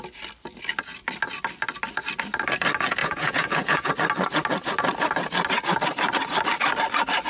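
Wooden board rubbed rapidly back and forth over a tight roll of cotton and wood ash on a concrete slab. It makes a fast, rhythmic rasping that grows louder and quicker, then stops suddenly near the end. This is the fire-roll friction-fire method, working the roll to heat it until it holds an ember.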